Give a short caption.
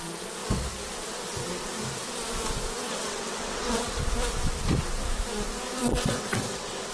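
Honeybees buzzing at the hive entrance: a steady hum with louder low swells now and then as bees fly close past. A single sharp tap sounds late on.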